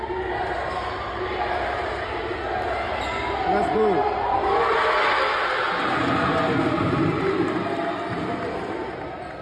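Basketball game sound in a gym: a ball dribbling on the court amid crowd voices and shouts, louder from about three and a half to eight and a half seconds in.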